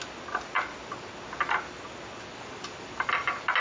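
Small metal clicks and taps of a screwdriver and jet covers against a Weber 40 DCOE carburettor body as the jet covers are fitted and tightened down: a few scattered ticks, then a quicker run of clicks near the end.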